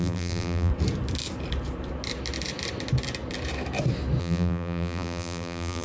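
Metal scraper prying resin 3D-printed parts off a build plate: faint scraping with scattered sharp clicks as the parts come free, the loudest about three and four seconds in.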